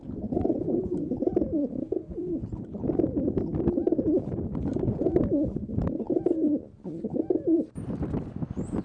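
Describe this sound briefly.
Pigeons cooing over and over, a low wavering call.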